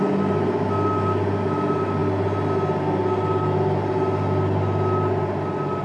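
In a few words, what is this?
backup alarm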